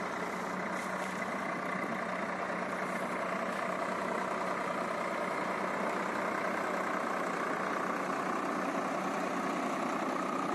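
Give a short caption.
Swaraj 744 FE and New Holland 3230 tractors' three-cylinder diesel engines running steadily close by.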